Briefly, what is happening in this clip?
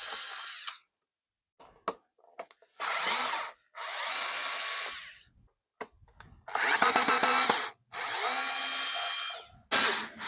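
Cordless electric screwdriver running in repeated short bursts, about eight of them, as it backs screws out of a motorcycle's plastic body panels.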